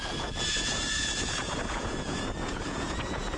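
Mountain bike rolling fast down a trail: wind noise on the microphone and a steady rough rumble, with a thin high whine running through it and a few small knocks.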